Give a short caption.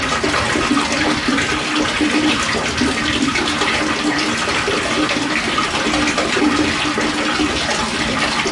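Water splashing steadily into a home live-bait tank from its pump-fed return pipe, a continuous even rush of running water.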